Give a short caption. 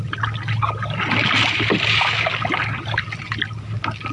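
Water splashing and sloshing around a small fishing boat as a fishing net is paid out over the side, with scattered knocks and a steady low hum underneath.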